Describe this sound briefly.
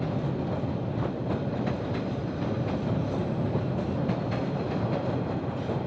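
MBTA subway train running on the rails, growing steadily louder, with wheels clicking sharply over rail joints.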